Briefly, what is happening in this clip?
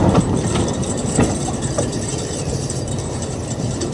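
Wind buffeting the microphone in a steady rumble.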